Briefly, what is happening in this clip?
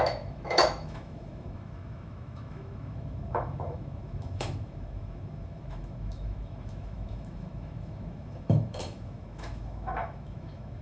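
Porcelain tea cups and teaware clinking and knocking as they are handled and set down on the table, in a few separate knocks.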